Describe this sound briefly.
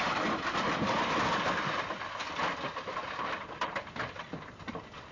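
Corrugated iron sheets being pulled and shifted: scraping and rattling sheet metal with scattered sharp knocks and bangs.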